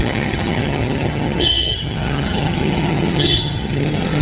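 Street traffic noise with two short vehicle horn honks: a louder one about one and a half seconds in and a briefer, fainter toot near three and a half seconds.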